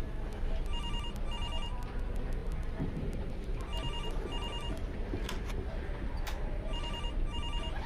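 A telephone ringing in a double-ring pattern: three pairs of short rings about three seconds apart, over a low room background.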